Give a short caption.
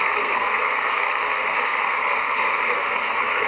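A large crowd's voices blending into a steady, dense hubbub, with no single voice or clapping standing out.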